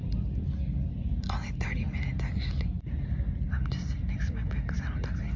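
Soft whispered speech, too faint to make out, in a couple of short stretches over a steady low rumble.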